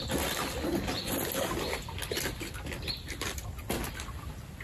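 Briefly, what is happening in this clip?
Handling noise from setting up a microphone stand: scattered clicks and knocks of the stand and fittings, with rustling of clothing and gear.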